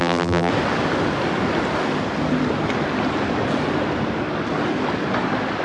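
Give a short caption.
Steady rush of water along a motor yacht's hull as it cruises, with wind on the microphone and a faint low engine hum underneath.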